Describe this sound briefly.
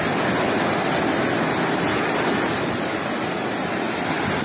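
Storm surf.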